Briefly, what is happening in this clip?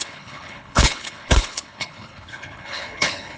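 Shotgun firing at steel targets.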